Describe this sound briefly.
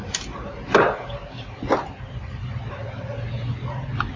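Scattered sharp clicks and knocks of a screwdriver and small parts handled during laptop disassembly.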